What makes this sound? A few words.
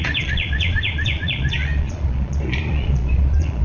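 bird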